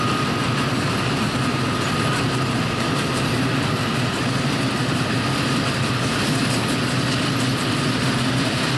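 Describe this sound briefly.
Class 66 diesel-electric locomotive's two-stroke EMD V12 running under load as it hauls a freight train past.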